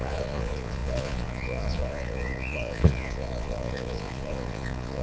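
A pigeon cooing over and over in short rising-and-falling notes, with a faint higher bird call about two seconds in and a single knock about three seconds in.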